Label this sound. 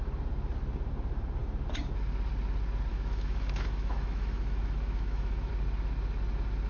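truck engine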